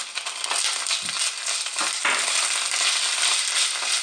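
Ginger-garlic paste and fried onions sizzling in hot oil in a non-stick pan while a wooden spoon stirs and scrapes through them, with a few sharp clicks of the spoon against the pan.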